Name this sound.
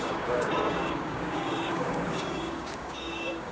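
reversing alarm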